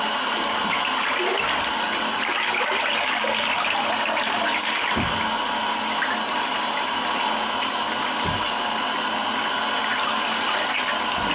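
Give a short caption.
Water running steadily into a filled bathtub.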